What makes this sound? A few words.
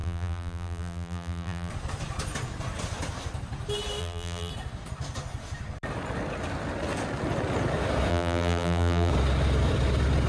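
truck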